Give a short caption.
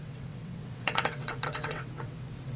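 Scattered light metallic clicks and taps from a hand tool working on a Yamaha TTR-110 dirt bike's kickstand mount as the kickstand is taken off.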